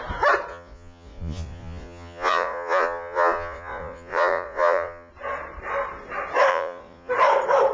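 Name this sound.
dog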